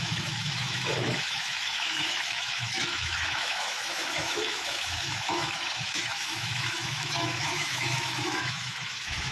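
Chicken pieces deep-frying in a kadai of hot oil: a steady, dense sizzle, with a few short knocks of a metal spoon as the pieces are stirred.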